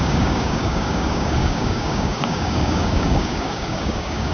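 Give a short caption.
Surf breaking and washing against granite jetty rocks, a steady rush of water with wind rumbling on the microphone.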